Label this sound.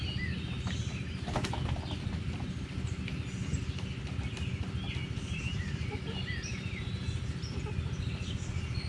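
chicken wings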